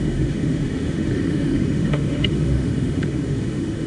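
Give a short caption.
Steady low outdoor rumble.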